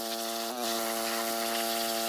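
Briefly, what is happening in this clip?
Pressure washer running with a steady motor-and-pump whine and the hiss of its water jet spraying down a lawn mower.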